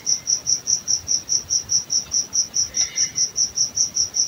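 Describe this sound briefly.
Cricket chirping.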